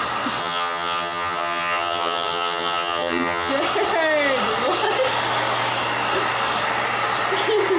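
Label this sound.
hair dryer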